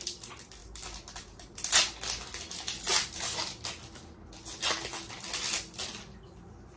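Foil Pokémon booster pack wrapper crinkling and rustling as it is opened by hand and the cards are slid out, with louder crinkles about one and a half and two and a half seconds in.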